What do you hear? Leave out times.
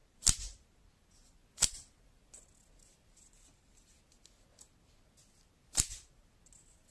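Folded paper clapper snapped with a flick of the wrist, giving three sharp loud cracks.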